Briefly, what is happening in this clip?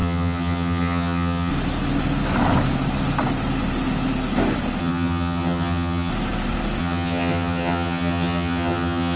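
Peterbilt 320 garbage truck's engine running steadily.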